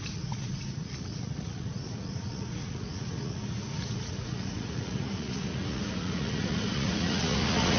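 A motor vehicle's engine running, growing steadily louder toward the end as it draws nearer.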